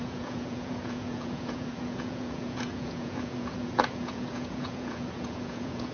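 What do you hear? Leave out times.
Crisp bites and chewing on a large homemade chocolate-and-raisin cookie, close to the microphone.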